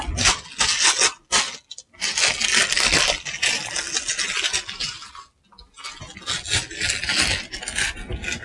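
Clear plastic bag crinkling and rustling in gloved hands as a new rubber CV axle boot is unwrapped from it, in three spells of two to three seconds each with short pauses between.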